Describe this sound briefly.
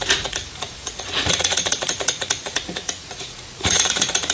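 Small Stirling engine driving a model tank, clicking fast and densely from its moving linkage and tracks.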